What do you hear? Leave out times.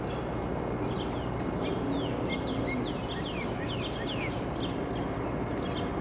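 Wild birds singing outdoors: repeated short high chirps.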